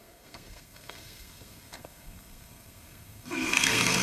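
A 12-volt electric motor, run straight off a 40-watt solar panel, starts about three and a half seconds in as its wires are connected, then runs unloaded with a steady hum and a high whine. A few faint clicks come before it.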